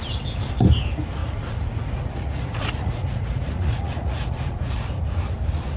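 Cloth rubbing and wiping over a kayak hull as it is cleaned with alcohol, with one sharp thump about half a second in.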